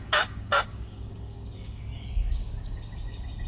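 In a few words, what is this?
bird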